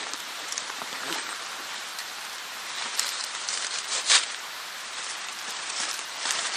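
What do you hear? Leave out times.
Rustling and handling of a backpack, clothing and dry grass, with scattered sharp clicks and knocks.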